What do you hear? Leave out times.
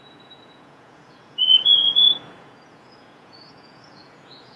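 Large niltava singing.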